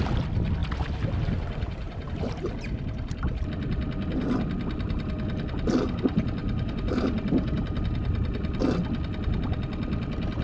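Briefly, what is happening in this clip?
Wind rumbling on the microphone over water noise around a small fishing skiff.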